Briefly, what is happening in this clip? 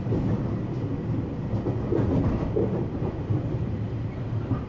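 Running sound of a JR West 227 series electric multiple unit heard inside motor car KuMoHa 227-68: a steady rumble of wheels on rail with scattered clicks over the rail joints.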